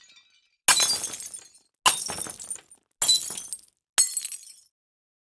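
Four sharp crashes of breaking glass, a little over a second apart, each fading away within a second.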